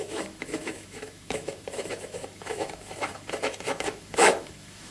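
A painting tool scraping acrylic paint across a canvas in quick, irregular strokes, the loudest one near the end. It cuts off suddenly just before the end.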